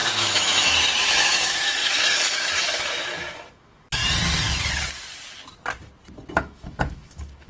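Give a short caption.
Angle grinder with a disc working the steel head of a sapper ax.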